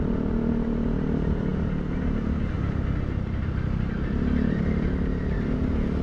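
A motorcycle being ridden at a steady, moderate speed: a steady engine hum mixed with road and wind noise, heard from the rider's own bike.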